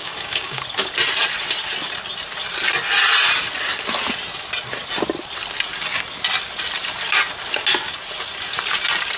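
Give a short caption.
Metal utensils clinking, knocking and scraping against a speckled enamel stockpot as a pot of boil is stirred, in scattered sharp clicks.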